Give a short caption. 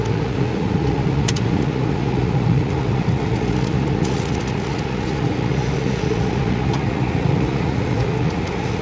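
Car driving on a snowy highway, heard from inside the cabin: a steady low drone of engine and tyre noise, with a few short sharp clicks.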